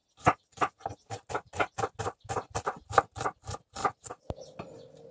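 Chef's knife finely chopping an onion on a plastic cutting board: quick, even knife strikes against the board, about four a second, stopping about four seconds in. After that, a faint steady hum.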